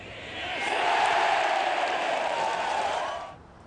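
Golf gallery cheering and applauding as a putt is holed. The cheer swells about half a second in, holds, then dies away shortly before the end.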